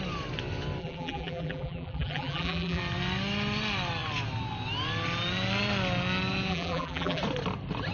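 Electric motor and air propeller of an RC airboat whining as the throttle is worked, the pitch sweeping up and down several times while the hull slides across concrete and rocks. A few sharp knocks and scrapes come near the end.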